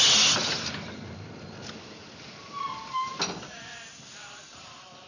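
Steam train running, its loud hiss and rumble dying away after about a second, leaving a quieter rumble with a brief high whine and a single knock about three seconds in.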